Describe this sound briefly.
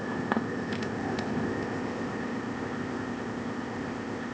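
Steady machine hum holding several unchanging tones.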